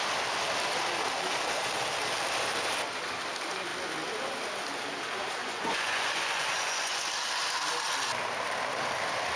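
Lionel O-gauge model trains running on the layout's track: a steady, even rattling noise of wheels on rail, dropping suddenly about two and a half seconds in and coming back up about five and a half seconds in.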